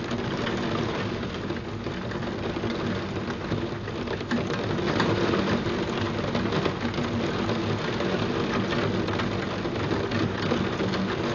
Soundscapes > Nature
Raindrops hitting a window with steady intensity, creating a close and detailed sound.
ambience, drops, hitting, rain, storm, weather, wet, window